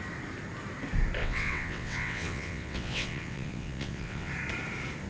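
Fingers mixing rice and curry on a steel plate, with small clicks against the metal, and a dull thump about a second in. A crow caws several times in the background.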